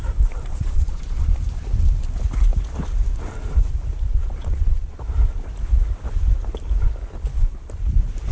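Wind buffeting the microphone of a body-worn camera, an uneven low rumble, with the rustle of footsteps through dry grass as the wearer walks.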